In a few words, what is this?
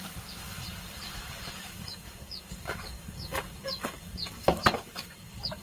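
chick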